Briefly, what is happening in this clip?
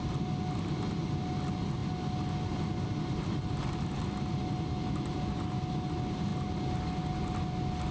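Cabin noise of a Boeing 777-300ER taxiing, its GE90 turbofan engines running at low thrust: a steady rumble and rush with no change in power.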